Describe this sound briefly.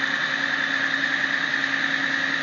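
Volkan aerial ladder fire truck's engine running steadily while its ladder is worked, with a steady high whine over the engine note.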